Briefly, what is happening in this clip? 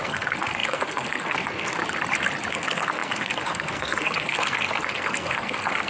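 Shallow river babbling and trickling steadily, a dense even splashing of running water.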